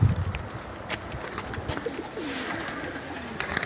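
Domestic pigeons cooing softly in low, wavering calls, near the start and again around the middle. A few light clicks come in between.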